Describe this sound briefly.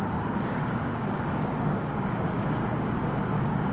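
Steady running noise of an E5 series Shinkansen at speed, heard inside the passenger cabin: a constant low hum under an even rushing noise.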